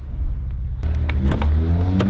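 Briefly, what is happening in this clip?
A vehicle engine accelerating.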